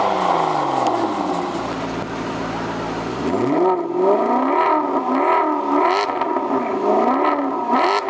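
Aston Martin DBS V12 pulling away, its note falling as it moves off. Then, from about three seconds in, a Maserati GranTurismo S's V8 is revved hard at a standstill: one rising rev, then a rapid run of throttle blips through its exhaust.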